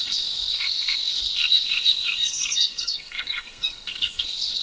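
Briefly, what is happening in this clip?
Birds chirping over a steady, high insect trill.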